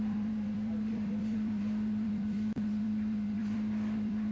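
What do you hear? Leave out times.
A steady low hum held at one pitch.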